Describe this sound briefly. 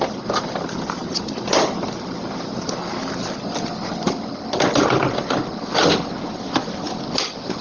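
Irregular clicks and knocks of aluminium motorcycle luggage cases being handled and fitted onto the bike's racks.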